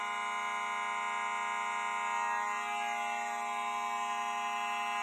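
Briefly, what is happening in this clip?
Simplex fire alarm horns on the demo board sounding together, loud and continuous with no temporal pulsing: a steady, multi-tone alarm. The continuous signal is the panel's drill mode, which overrides the temporal coding.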